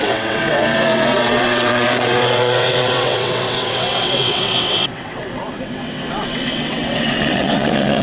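Small engines of radio-controlled model airplanes running as the planes fly, with a steady buzzing note that rises and falls in pitch and loudness. The sound cuts down suddenly about halfway through, then builds again near the end.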